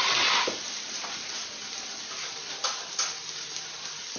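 A fast, even rasping scrape, like something rubbed or scraped on a kitchen counter, stops about two-thirds of a second in. A few faint light clicks of kitchen utensils follow over a faint steady hum.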